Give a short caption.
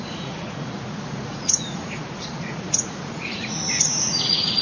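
Small songbirds chirping in a looped nature-ambience track.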